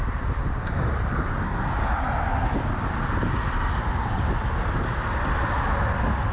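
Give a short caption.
Steady outdoor rumble of wind and road traffic from the neighbouring highway bridge.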